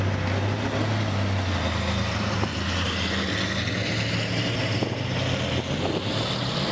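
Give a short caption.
Supercar engines revving and pulling away one after another, starting with a Lamborghini Diablo's V12, the engine notes rising and falling as the cars drive past. After a brief dropout, another sports car passes with a short horn toot.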